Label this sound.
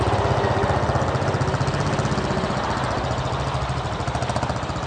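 motorcycle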